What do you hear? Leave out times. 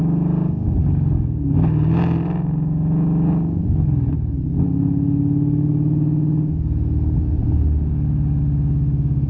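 2015 Mustang GT's 5.0 V8 heard through American Racing headers, an H-pipe and Pure Thunder mufflers, with no catalytic converters or resonators. The car accelerates several times, the exhaust note climbing in pitch with each pull, and settles to a lower, steadier note while cruising in between.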